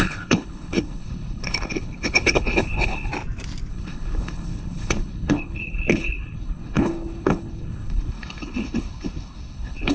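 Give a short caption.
Rubber mallet tapping brick pavers down into their sand bed: a string of sharp knocks at irregular intervals, several in quick succession.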